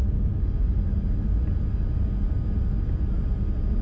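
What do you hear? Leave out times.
Boeing 737-800 CFM56 jet engines and airframe heard from inside the forward cabin: a steady, loud rumble.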